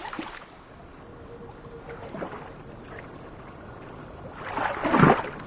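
River water lapping and sloshing quietly, swelling into a louder splashing rush of water near the end.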